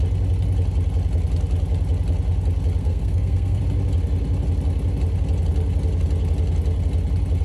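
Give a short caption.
1940 Harley-Davidson UL's flathead V-twin engine idling steadily, a loud, low, even engine sound with no change in speed.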